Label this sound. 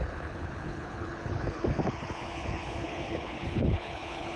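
wind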